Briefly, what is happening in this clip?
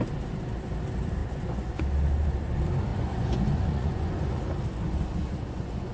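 Lorry engine running at low revs as the truck creeps forward, heard from inside the cab as a steady low rumble, with a few sharp clicks.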